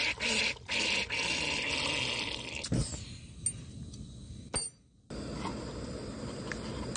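Water poured from a container into a camping pot, splashing in spurts with short breaks for about three seconds, then a thump and a couple of clicks. After a short break a steady rushing noise follows.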